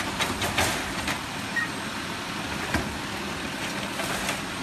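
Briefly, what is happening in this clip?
Automated side-loader garbage truck running at the curb, its diesel engine and hydraulic arm working as a trash cart is lifted and emptied into the hopper.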